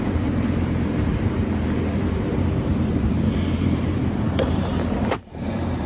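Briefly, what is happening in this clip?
New Holland LS160 skid steer's diesel engine running steadily, driving the hydraulics of a firewood processor.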